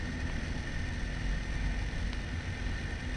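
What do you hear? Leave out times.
Road vehicle noise: a steady low rumble.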